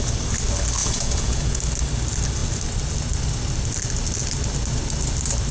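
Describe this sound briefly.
A tortoise eating dandelion leaves.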